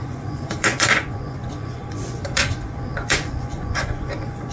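Small plastic parts of an RO water-purifier tap clicking and tapping on a wooden tabletop as the tap is taken apart and laid out: a few sharp, separate clicks over a faint steady hum.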